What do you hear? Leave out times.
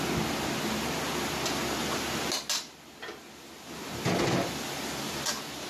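Metal spatula clacking and scraping against a metal wok while shrimp are stir-fried.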